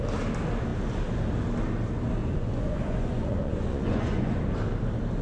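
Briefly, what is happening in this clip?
Ice hockey arena ambience.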